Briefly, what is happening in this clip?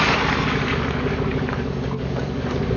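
Jeep Grand Cherokee SUV driving through mud, its engine revving up and down several times.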